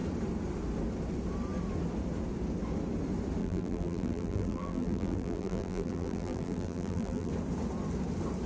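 Small amusement-park ride train running steadily along its track, a continuous rumble and rattle.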